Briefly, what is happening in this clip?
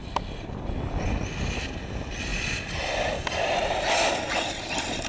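Electric radio-controlled buggy driving on a paved path.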